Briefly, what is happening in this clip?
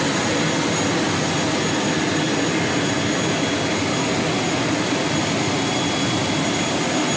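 ATR 72-600 turboprop engine running steadily close by: a constant loud rush with a steady high-pitched whine over it.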